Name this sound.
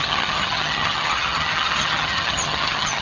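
campfire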